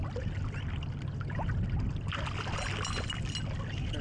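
Water splashing beside a kayak as a hooked kokanee salmon thrashes at the surface, with the busiest splashing about two and a half to three and a half seconds in.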